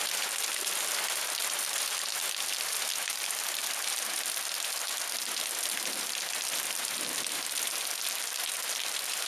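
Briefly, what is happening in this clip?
Steady thunderstorm rain, a dense hiss of many fine drop clicks.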